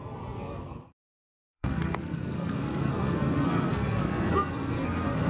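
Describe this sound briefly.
Busy street ambience: steady traffic noise of passing cars and motorbikes, with faint higher tones that may be a horn.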